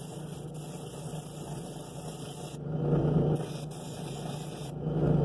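Drill press running a sanding drum, its steady hum joined by the rasp of the sanding sleeve against the inside of a cherry wood bowl. The sanding swells louder about three seconds in and again near the end as the bowl is pressed to the drum.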